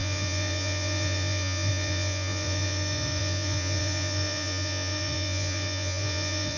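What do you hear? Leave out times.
Small electric rotary tool (mini drill) running steadily with a whine made of several constant tones, its bit held against a gold ornament.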